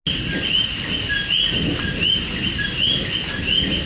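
A chorus of coqui frogs calling, each call a short lower note followed by a higher rising note, repeating about every second's fraction and overlapping, over a low background rumble. The sound starts suddenly about a quarter second in.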